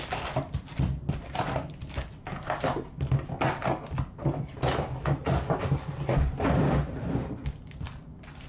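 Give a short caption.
Foil wrappers of 2014-15 Upper Deck SP Authentic hockey card packs crinkling and rustling, with cardboard box handling, as the packs are taken out of the box and stacked. The crinkles and rustles come irregularly.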